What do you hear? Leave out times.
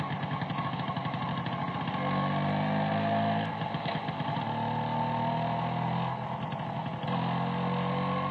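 Motor scooter engine running on the move, its pitch climbing several times as it speeds up.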